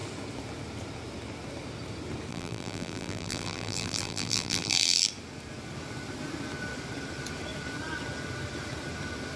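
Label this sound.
rain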